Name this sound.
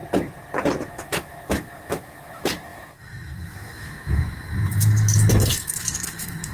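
kitchen utensil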